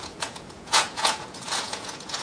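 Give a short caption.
A V-Cube 7 (7x7x7 twisty puzzle) having its layers turned by hand during a solve: a fast, irregular run of plastic clicks and clacks.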